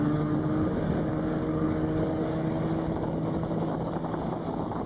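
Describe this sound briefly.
Racing powerboat running at speed.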